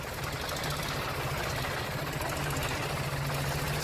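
Diesel tractor engines idling with a steady low rumble.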